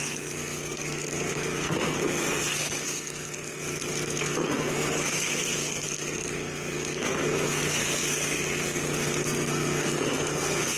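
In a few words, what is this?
sluice and pump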